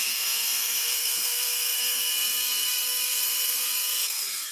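Milwaukee Model 250 Hole Shooter 1/4-inch corded electric drill, rated 2000 RPM and freshly fitted with all new bearings, running free at full speed with a steady high whine. A little over four seconds in the trigger is released and the motor winds down, falling in pitch.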